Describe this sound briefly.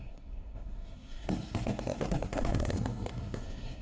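Aerial fireworks shells bursting in sharp reports and crackles.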